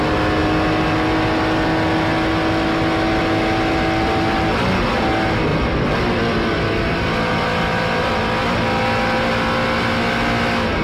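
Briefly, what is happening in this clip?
Porsche Cayman GT4 Clubsport's flat-six engine at full throttle, heard from inside the cockpit, its pitch climbing slowly under load.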